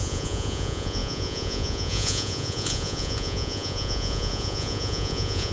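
A high, fast-pulsing trill like a cricket's starts about half a second in and keeps going evenly. A few light taps sound as rice-paper rolls are set down in a nonstick grill pan.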